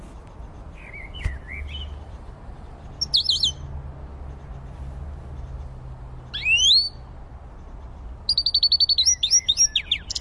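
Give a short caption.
European goldfinch singing in short bursts of high twittering chirps and trills.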